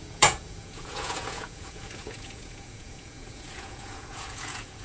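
A sharp click about half a second in, then soft rustling and wet handling as fresh chard leaves are gathered and lowered into a pot of hot water.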